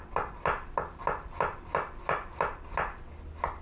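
Kitchen knife chopping garlic cloves on a wooden cutting board: a steady run of sharp knocks, about three a second, pausing briefly near the end.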